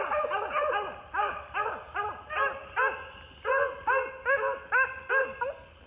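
Beagles baying on a swamp rabbit's trail: quick, repeated yelping barks, about three a second. Several dogs overlap at first, then the barks come more evenly spaced.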